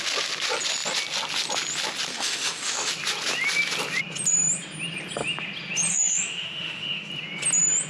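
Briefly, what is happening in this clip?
Dry fallen leaves crackling underfoot on a woodland trail.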